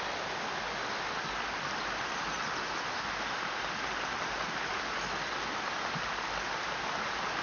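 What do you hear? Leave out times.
Steady rushing of a forest stream, with a few faint clicks and taps from handling on top.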